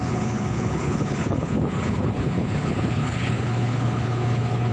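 Heavy diesel machinery running steadily: a low drone that settles onto one steady pitch about three seconds in, with thin whining tones above it and a noisy rush over the top.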